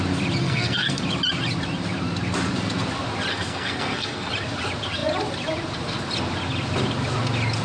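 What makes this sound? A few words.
cockatiel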